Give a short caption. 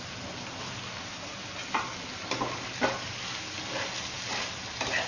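Chilli sauce with capsicum and onion sizzling steadily in a frying pan over high heat.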